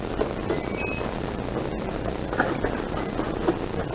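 Steady loud hiss with faint handling sounds as a battery and its wire leads are fitted by hand onto a quadcopter frame.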